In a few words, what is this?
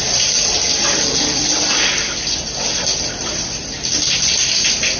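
shower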